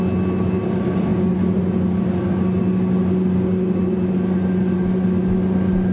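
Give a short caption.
Pilatus PC-7's Pratt & Whitney PT6A turboprop engine and propeller droning steadily in cruise, heard from inside the cockpit, with several steady whining tones over the drone.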